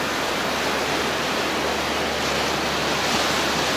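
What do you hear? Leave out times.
Ocean surf breaking on a rocky shore and washing through a narrow surge channel: a steady, unbroken rush of water.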